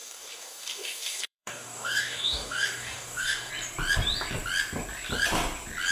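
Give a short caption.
Several birds chirping and singing in quick, high-pitched phrases.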